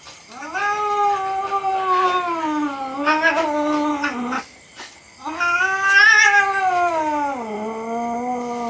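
Domestic cat yowling in protest while a young dog play-bites it: two long drawn-out yowls, each rising and then falling in pitch, with a short break between them. The sound stops about a second before the end.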